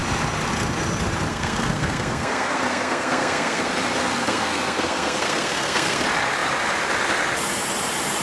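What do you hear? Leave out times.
Road traffic and vehicle noise, a steady rush with faint engine hum, that changes abruptly several times as clips are cut together.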